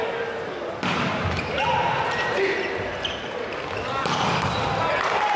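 Volleyball rally in a large hall: sharp smacks of the ball being struck, the loudest about a second in and again about four seconds in, with voices calling throughout.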